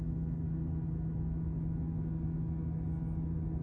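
Airbus A320 jet engines and airflow heard inside the cabin at a window seat by the wing, as a steady drone with a constant low hum, while the plane climbs after takeoff.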